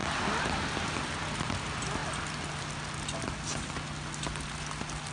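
Rain falling on puddles and wet bark mulch: a steady hiss with scattered sharp drops tapping.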